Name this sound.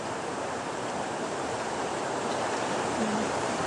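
river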